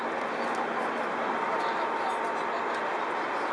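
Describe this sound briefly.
Steady aircraft cabin noise in flight: an even, unbroken rush of engine and airflow sound with a faint steady hum.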